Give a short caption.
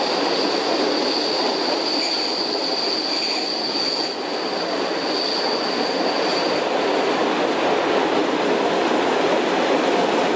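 Passenger train heard from an open carriage window as it runs along the track: a steady rumble and clatter of wheels on rails.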